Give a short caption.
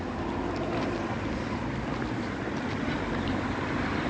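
Road traffic rumble, growing steadily louder.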